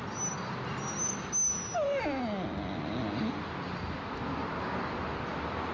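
Dog whimpering briefly: a few short high squeaks about a second in, then lower whines that fall in pitch, over a steady background hiss.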